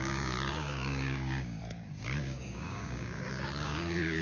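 Motocross dirt bike engine revving high. The pitch holds steady, drops about one and a half seconds in, blips up and down briefly just past the middle, and climbs again near the end.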